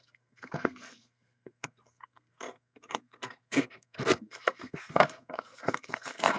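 Plastic shrink wrap on a cardboard trading-card box being scratched at and peeled with the fingers: quick crinkling scrapes, sparse at first and much busier from about two and a half seconds in.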